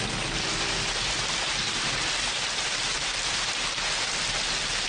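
Steady rain falling on a wet street, with runoff water running along the gutter into a storm drain.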